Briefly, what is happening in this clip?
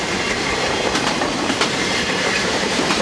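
Freight train of tank cars and boxcars rolling past close by: a steady, loud rolling rumble of wheels on rail.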